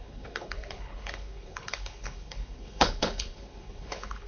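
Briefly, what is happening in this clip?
Whiteboard being wiped by hand and eraser: faint scattered taps, knocks and rubbing on the board.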